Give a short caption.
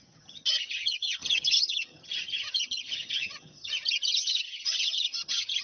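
Caged zebra finches chirping, a nearly continuous chatter of short high calls from several birds, with a few brief lulls.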